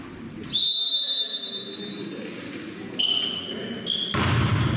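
A volleyball referee's whistle gives one long steady blast, about a second and a half, starting about a second in: the signal to serve. Two short high calls follow, then a sudden loud burst of noise fills the gym near the end.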